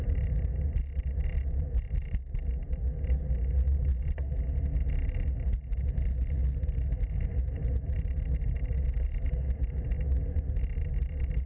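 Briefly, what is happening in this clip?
Wind and road rumble on a road bike's handlebar-mounted action camera while riding: a loud, steady, deep buffeting roar with tyre noise from the asphalt carried through the mount.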